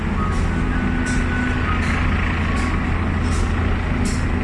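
Steady low engine rumble from a distance, with short faint high hisses about every three-quarters of a second.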